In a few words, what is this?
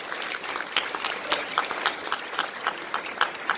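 applause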